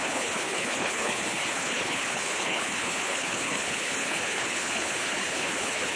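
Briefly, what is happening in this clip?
Revson Fountain's jets splashing down into its basin: a loud, steady rush of falling water.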